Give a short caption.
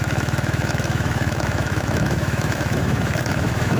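Small motorcycle engine running while riding on a dirt track.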